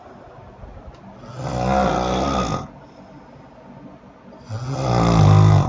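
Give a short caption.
A sleeping man snoring loudly.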